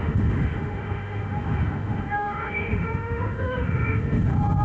Soyamisaki, Hokkaido, Japan - The very windy north of Japan
At the north end of Hokkaido island, a very windy place and a sounding sculpture.
Hokkaidō, Japan, 7 May 2015